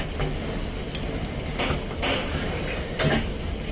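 A few faint clicks and knocks of the plastic transmitter case and its internal plug being handled as a cable is unplugged and the case is lifted apart. The loudest knock comes a little after three seconds in.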